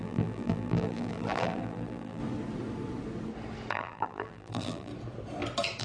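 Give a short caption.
Dishes and cutlery clinking and knocking as food is served onto a dinner plate.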